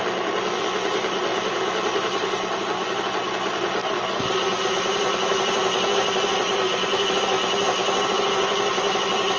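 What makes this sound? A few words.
stand mixer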